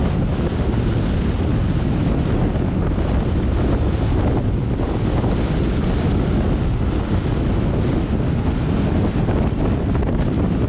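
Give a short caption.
Steady low rumble of a moving car: wind buffeting the microphone over tyre and road noise.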